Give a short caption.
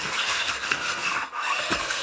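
Remote-control stunt car's small electric motors whirring as it drives over carpet, with a few short knocks.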